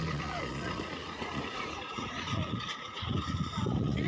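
Offroad 4x4's engine running at low revs as the vehicle creeps down a steep dirt slope, with several knocks from the tyres and chassis over the ruts in the second half. Voices of onlookers come and go over it.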